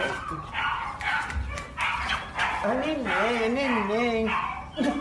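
A pit bull vocalizing with a wavering call that rises and falls in pitch for about two seconds past the middle, mixed with a woman's laughter and shouted "No!".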